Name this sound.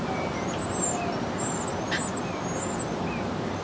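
bird chicks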